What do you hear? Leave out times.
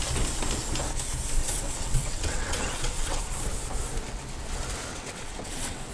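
A cloth rubbing and wiping across a MacBook screen, smearing toilet bowl cleaner over it to strip the anti-glare coating.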